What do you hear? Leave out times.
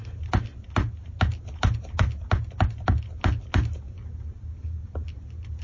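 Wooden-backed rubber stamp tapped repeatedly onto an ink pad in its plastic case, inking the stamp.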